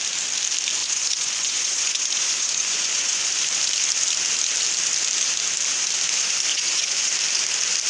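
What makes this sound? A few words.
rain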